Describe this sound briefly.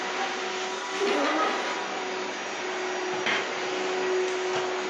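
Vacuum cleaner running loudly with a steady hum, its floor head being pushed over a wooden floor.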